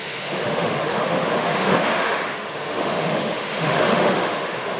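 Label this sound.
waves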